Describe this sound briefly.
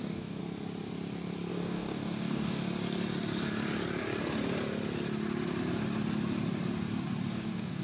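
A motor vehicle passing by.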